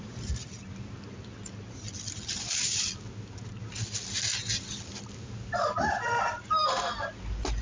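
A chicken calls once, about six seconds in, a pitched wavering call lasting over a second. Before it come a few short rustles, and a sharp click follows it.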